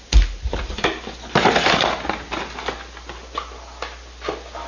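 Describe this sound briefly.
A cardboard trading-card hobby box being opened by hand and its foil-wrapped packs pulled out: cardboard flaps rubbing and tearing, and wrappers crinkling in stretches.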